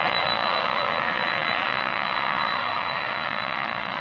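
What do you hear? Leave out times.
Boeing 767-300's twin jet engines running at taxi power as the airliner turns around on the runway, a steady rushing noise with a thin high whine.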